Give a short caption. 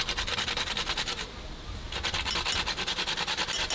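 Whole nutmeg grated by hand on a flat perforated metal grater: a fast, scratchy rasp of quick strokes. It comes in three runs with brief pauses between.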